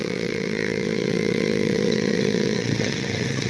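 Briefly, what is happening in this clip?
A motor vehicle's engine passing close by, steady and pitched.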